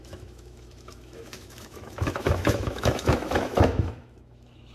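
Plastic bag wrapping on a blender cup being handled and crinkled, a dense burst of rustling and crackling for about two seconds, starting around two seconds in.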